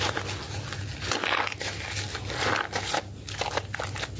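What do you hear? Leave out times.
Hands squeezing and mashing soaked Medicare White bar soap in thick lather, making wet, crackly squishes.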